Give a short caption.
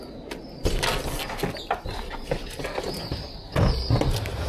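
A door being opened and a heavily loaded touring bicycle wheeled out through the doorway: a run of irregular knocks and thumps as the bike and its bags bump the door and frame.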